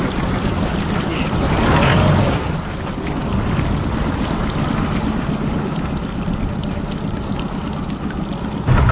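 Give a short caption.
Steady wind and water noise around a small aluminium boat, with water splashing and pouring off as a crab pot is hauled up by hand on its rope.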